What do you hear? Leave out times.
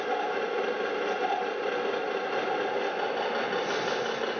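Electroacoustic fixed-media piece played back over loudspeakers: a loud, dense, steady drone of many layered held tones.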